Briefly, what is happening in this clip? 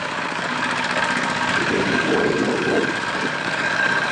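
Single-cylinder diesel engine of a two-wheel walking tractor running steadily as it pulls a loaded trailer through mud.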